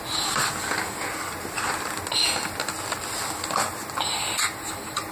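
A small child handling a cardboard six-pack carrier with a bottle inside: irregular sharp clicks and knocks of cardboard and bottle bumping, the loudest about three and a half seconds in.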